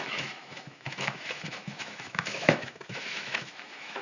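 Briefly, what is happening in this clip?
Cardboard box being cut open and unpacked: tape and cardboard flaps scraping and rustling, and plastic wrapping crinkling as items are lifted out, in scattered bursts with a few sharp scrapes.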